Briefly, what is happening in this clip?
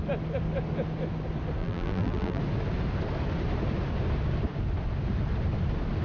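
A boat's engine running steadily as it moves across open water, with heavy wind noise on the microphone.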